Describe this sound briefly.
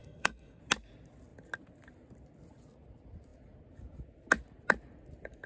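Wooden baton striking the spine of an Oerla OLK-033RD fixed-blade knife to drive it through a piece of wood. Sharp knocks.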